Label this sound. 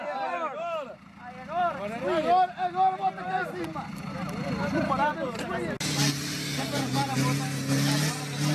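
off-road vehicle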